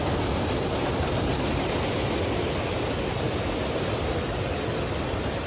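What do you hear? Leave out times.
Waterfall on a river.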